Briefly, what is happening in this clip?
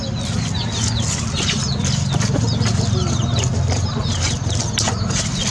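Chickens clucking.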